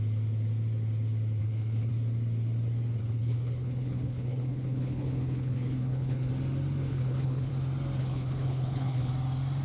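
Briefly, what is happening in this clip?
Heavy diesel trucks labouring up a steep unpaved grade: a loud, steady low engine drone.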